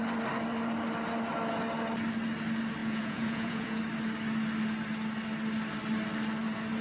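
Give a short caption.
Claas Jaguar 870 forage harvester with an 8-row Kemper maize header running under load while chopping maize.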